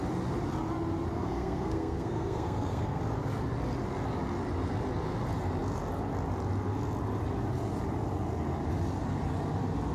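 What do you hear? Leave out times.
A pack of dirt-track speedway cars racing, their engines running together in a loud, continuous drone. The pitch rises and falls as the cars accelerate out of the bends.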